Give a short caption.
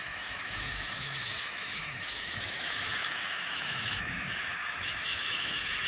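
Ultrasonic dental scaler working on tartar along the lower front teeth, its water spray giving a steady high hiss.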